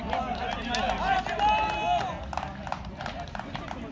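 Men's voices shouting and calling out, with one long drawn-out shout near the middle, over scattered sharp clicks.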